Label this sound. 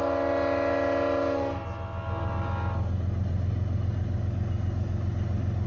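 train horn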